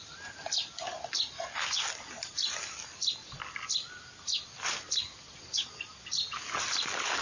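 A bird calling over and over in short falling chirps, about two a second, over a faint steady high whine. A few sharp clicks, and a louder knock near the end.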